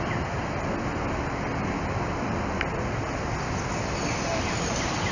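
Steady outdoor background noise with a low wind rumble, a few faint high chirps, and a single sharp click about two and a half seconds in.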